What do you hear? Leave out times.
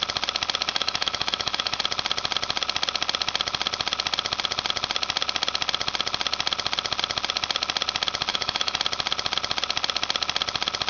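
A running film projector: a steady, rapid mechanical clatter with a constant high hum, unchanging.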